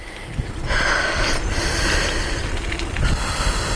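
Riding noise from a bicycle moving along a path: wind rumbling on the microphone with tyre and frame noise, growing louder about a second in, and one sharp knock a little over three seconds in.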